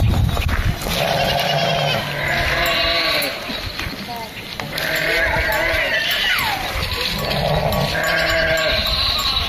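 Sheep and goats bleating, several overlapping calls in repeated bouts about every couple of seconds. A couple of sharp knocks come in the first second.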